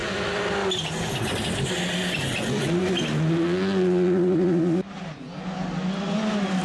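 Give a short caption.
Rally2 rally cars' turbocharged four-cylinder engines at full stage pace on gravel, the engine note rising and falling quickly through gear shifts and lifts, with gravel and tyre noise.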